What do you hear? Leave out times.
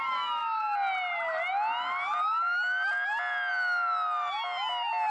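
Sirens of passing police and fire vehicles.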